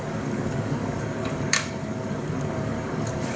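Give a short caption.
Beaten eggs frying in hot oil in a metal wok: a steady sizzle.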